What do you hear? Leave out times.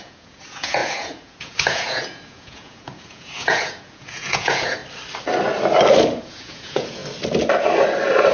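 Kitchen knife working apples: soft scraping as the core is cut out of an apple held in the hand.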